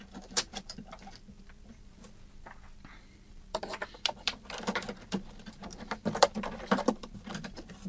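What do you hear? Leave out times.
Hands handling a plastic car headlight housing and its wiring.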